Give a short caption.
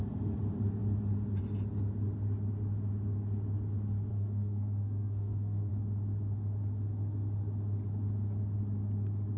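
Dash 8 turboprop's engines and propellers droning, heard from inside the cabin just after lift-off and through the climb-out: a loud, steady low hum with a strong propeller tone.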